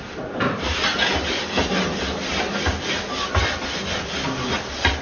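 Irregular scraping and rubbing strokes, starting about half a second in and stopping shortly before the end.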